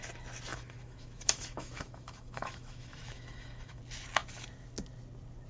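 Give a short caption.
Sticker sheets and planner paper handled, rustling, while a paper sticker is picked off and pressed onto the page, with a few sharp little clicks and taps.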